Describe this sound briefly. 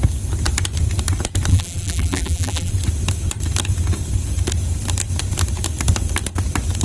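Wood campfire crackling and popping, with many irregular sharp snaps over a steady low rumble.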